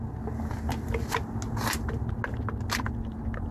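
Motor oil pouring from a plastic gallon jug into an engine's oil fill neck, faint, with five or six sharp clicks and crackles scattered through it.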